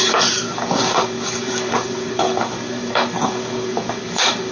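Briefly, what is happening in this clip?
Wooden alphabet peg puzzle pieces tapping and clicking against the board as they are handled: a scattered run of light knocks.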